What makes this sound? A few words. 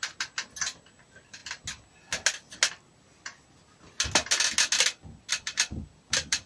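wood knocks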